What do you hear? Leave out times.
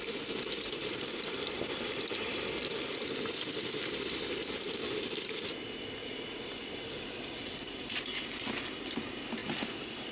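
Striped red mullet frying in hot oil in a wok.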